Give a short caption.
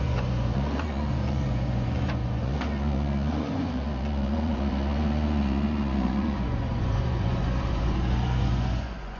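Yale 5,000 lb forklift's propane-fuelled Mazda engine running, its speed stepping up and down again and again as the mast hydraulics raise and lower the forks.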